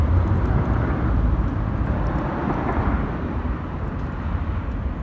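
Outdoor traffic noise: a vehicle going by, swelling about halfway through and then fading, over a low uneven rumble.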